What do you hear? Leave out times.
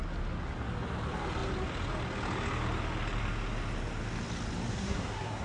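Road traffic on a town street: cars and motorbikes passing close by, making a steady rumble of engine and tyre noise.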